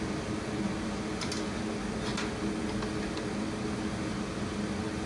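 Steady low mechanical hum, with a few light clicks between about one and two and a half seconds in.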